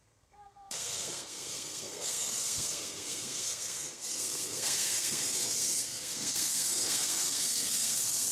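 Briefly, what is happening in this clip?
Steam hissing from River Mite, a 15-inch gauge 2-8-2 steam locomotive, as it gets ready to depart.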